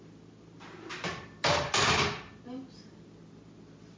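Off-camera household knocks and bangs as someone rummages for a paint tube: light knocks, then two loud bangs in quick succession a little before halfway, followed by a brief voice sound.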